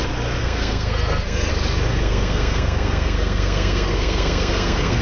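Motor scooter engine running steadily at low speed, heard from the rider's seat, with a steady low drone and road and wind noise.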